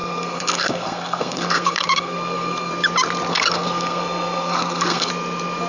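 Several short bursts of plastic clicks and scrapes as an iPhone board is fitted into a test jig and the test screen's flex cables are pressed onto their connectors. A steady electrical hum with a faint high whine runs beneath.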